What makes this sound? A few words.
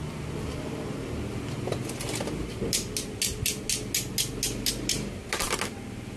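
clicking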